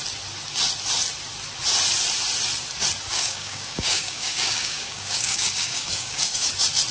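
Sausage slices sizzling in hot oil in a frying pan: a steady hiss that swells in bursts, with the crackle coming in quick pulses near the end.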